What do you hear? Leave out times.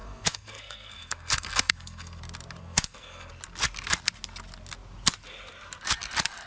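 Toy AWM bolt-action sniper blaster being worked and fired again and again: a long run of sharp clacks and clicks at irregular spacing from the bolt and the shots, over a low rumble.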